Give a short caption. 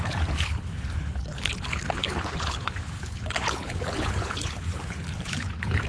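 A paddle dipping and pulling through shallow marsh water beside an inflatable boat, with repeated small splashes and drips over a steady low rumble.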